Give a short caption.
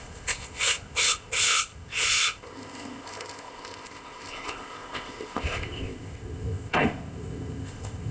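Cut edge of a 5 mm carbon fiber plate sanded by hand.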